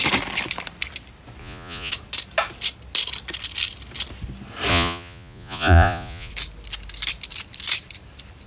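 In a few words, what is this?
plastic bag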